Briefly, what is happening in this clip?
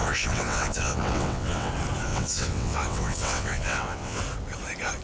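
A man whispering close to the microphone, with a few scattered sharp clicks.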